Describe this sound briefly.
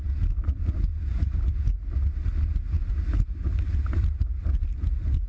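Strong wind rumbling and buffeting on a rig-mounted action camera's microphone while windsurfing at speed, with water splashing and slapping under the board.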